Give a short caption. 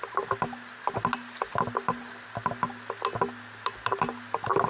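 Footsteps on the loose cobbles of a shallow stony stream bed.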